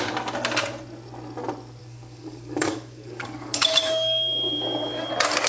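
A 1974 Bally Champ electromechanical pinball machine starting a game: relays, stepper units and score reels clacking in a rapid run of clicks and knocks over a steady low hum. About three and a half seconds in, and again near the end, a bell-like tone rings for a second or more.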